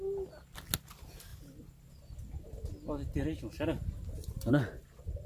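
A bird giving a short low coo just after the start, followed by a sharp single click about half a second in.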